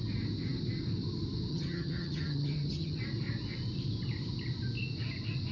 Zhonggua Rd., 桃米里 Puli Township - Early morning
Early morning, Frogs sound, Bird calls, Aircraft flying through, Bird calls
Zoom H2n MS+XY
Nantou County, Taiwan, 10 June, ~06:00